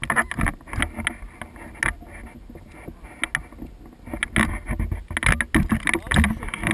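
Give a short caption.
Wind rushing over the microphone of a tandem paraglider's action camera, with irregular knocks and rattles from the harness and its buckles.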